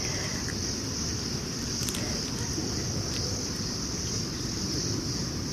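Crickets singing in a steady, unbroken, high-pitched chorus.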